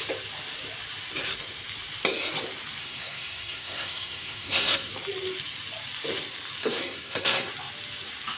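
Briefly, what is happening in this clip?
Shredded young jackfruit and spice paste sizzling in oil in a wok, with a steady hiss, while a metal spatula scrapes and turns it with irregular knocks against the pan.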